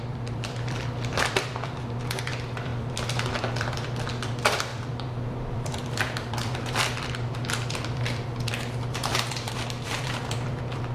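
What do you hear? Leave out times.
Clear plastic packaging being pulled and torn open by hand: an irregular run of crinkles and crackles with a few sharper snaps.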